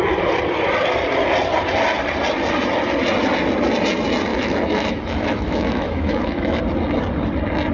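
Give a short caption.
Loud, continuous jet noise from a twin-engine F/A-18 fighter flying low past and away.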